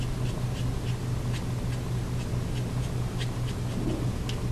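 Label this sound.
marker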